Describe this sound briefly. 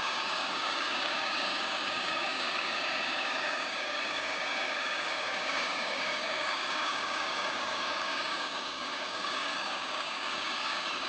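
Small hand-held gas-cartridge blowtorch burning steadily: a constant hissing rush of the flame as it heats a seized, rusted bolt to crack the rust free.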